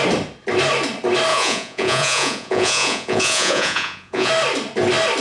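Two-post car lift's motor and hydraulic pump run in short bursts, about eight quick starts and stops, raising the car body a little at a time off the engine sitting on its dolly.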